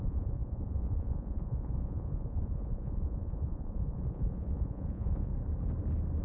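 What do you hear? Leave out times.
A car driving over a cobblestone street, heard from inside the cabin.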